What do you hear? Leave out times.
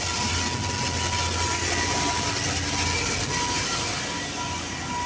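Motor yacht running at cruising speed: a steady, loud engine drone with wind and water rushing past the hull.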